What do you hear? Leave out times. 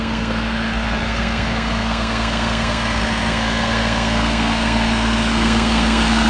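Daihatsu Hijet mini truck's 660 cc three-cylinder twin-cam engine idling steadily.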